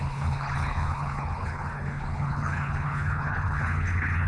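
A motor vehicle's engine hums steadily, with road and tyre noise growing louder over the last few seconds.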